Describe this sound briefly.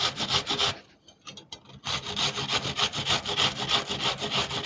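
Peeled onion being grated on a flat stainless-steel hand grater.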